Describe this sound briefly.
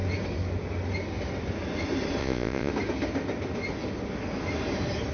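Double-stack intermodal freight train rolling past close by: steel wheels clacking rhythmically over rail joints under a steady rumble of the cars.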